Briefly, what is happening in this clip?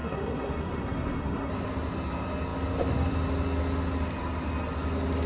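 Diesel engines of a large Caterpillar wheel loader and a rigid dump truck running steadily under load, a low, continuous drone, as the loader pushes a stone block out of the tipped dump body.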